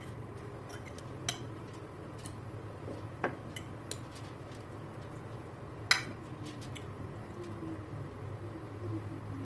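A metal fork clinking against a plate and the rim of a pot as raw chicken pieces are pushed into the broth: a few sharp clinks, the loudest about five and a half seconds in, over a low steady rumble from the lit gas stove.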